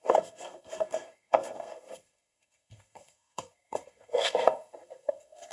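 Plastic KeepCup lid and cup being handled and the lid twisted off the cup: two bunches of plastic rubbing, scraping and clicking, the second about three and a half seconds in as the lid comes off.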